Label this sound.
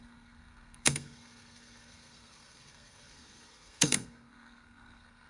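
clicks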